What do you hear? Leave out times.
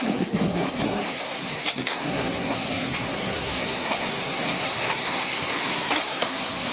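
Hail storm.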